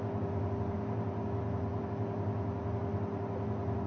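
Steady mechanical hum with constant tones in it, unchanging throughout.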